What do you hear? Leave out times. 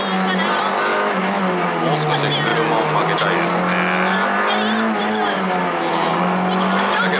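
Honda Integra Type R (DC2) four-cylinder engine running hard, heard from inside the cabin.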